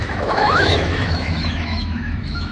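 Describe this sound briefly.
MJX Hyper Go RC car's brushless electric motor whining as it accelerates.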